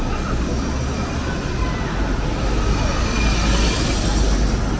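Street traffic noise, with a car driving past close by: its tyre and engine noise swells about two and a half to four and a half seconds in.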